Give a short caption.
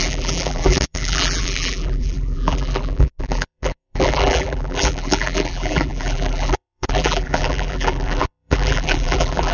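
Plastic shrink-wrap being torn off a trading-card blaster box and crinkled in the hands, with scattered clicks and scrapes of the cardboard box and packs. The crackling cuts out suddenly to dead silence several times.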